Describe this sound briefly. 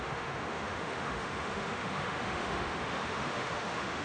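Surf breaking and washing up a sandy beach: a steady wash of noise that swells and eases with each wave.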